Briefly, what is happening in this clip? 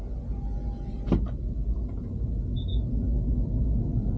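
Motor vehicle running, a steady low rumble slowly growing louder.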